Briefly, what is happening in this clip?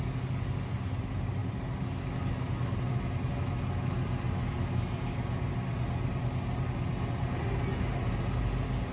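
Heavy diesel engines of a Komatsu PC1250 hydraulic excavator and an HD785 dump truck running during loading, a steady low drone.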